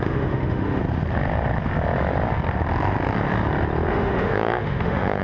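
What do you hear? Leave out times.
Polaris Sportsman 570 utility quad's single-cylinder engine running hard under racing load, its pitch rising and falling with the throttle.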